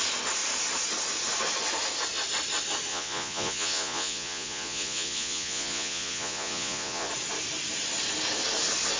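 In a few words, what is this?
spray gun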